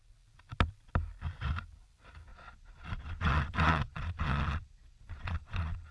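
Water splashing and slapping against the side of a clear kayak as a manatee surfaces right beside the hull, with a few sharp knocks on the hull; the splashy bursts are loudest about halfway through.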